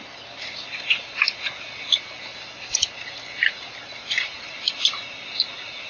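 Computer keyboard keys clicking as a password is typed: about a dozen light, separate keystrokes at an uneven pace.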